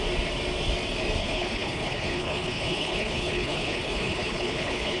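BR Standard Class 5 steam locomotive No. 73082 'Camelot' standing still, giving off a steady hiss and roar of steam with a faint steady hum.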